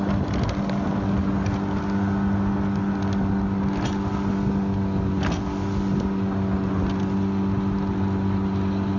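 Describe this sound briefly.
Mercury 20 hp four-stroke outboard running at a steady speed, driving a 13-foot 1969 Boston Whaler over the chop, with occasional short knocks over the engine.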